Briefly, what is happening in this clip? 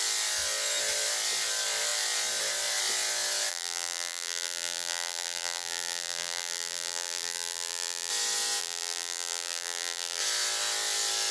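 Electric dog grooming clippers fitted with a #3¾ blade, running steadily as they shave the dog's coat.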